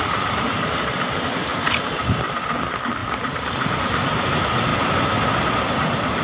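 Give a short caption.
Storm rain and gusting wind, the wind rumbling on the phone's microphone, with a steady high-pitched whine underneath.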